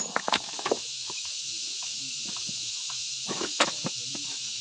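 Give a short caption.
Hand-swung hammer striking a large block of dark stone to split it: about twenty sharp, irregularly spaced blows, over a steady high hiss.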